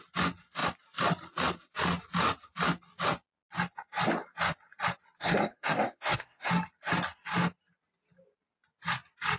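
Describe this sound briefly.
Bottle gourd being grated on a stainless steel box grater.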